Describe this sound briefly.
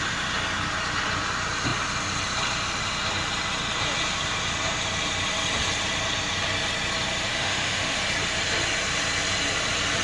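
USATC S160 2-8-0 steam locomotive No. 6046 working towards the listener.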